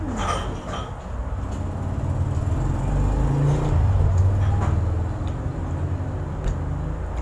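Chewing a crunchy fried snack, with a few crisp crunches about half a second in, over a low rumble that swells in the middle and then eases off.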